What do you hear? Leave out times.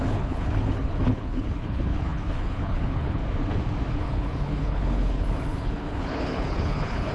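Wind buffeting and road rumble on a bicycle-mounted camera riding along a paved street, a steady fluttering low rumble that swells in places.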